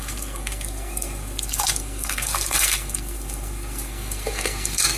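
Wooden spoon stirring thick soup in an enamel bowl, the liquid sloshing with a few short, sharper splashes about two seconds in and again near the end, over a steady low hum.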